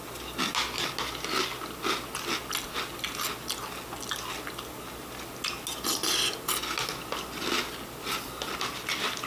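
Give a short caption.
A person eating cereal with a metal spoon from a bowl: crunchy chewing and biting, with irregular sharp clicks of the spoon against the bowl.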